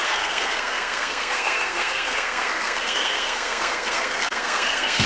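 Audience applauding steadily, with faint wavering whistles over it and a brief low thump near the end.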